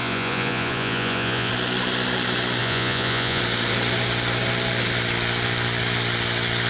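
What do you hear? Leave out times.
Clamp-mounted pneumatic drum stirrer running steadily: a low, even mechanical hum with a hiss of air over it.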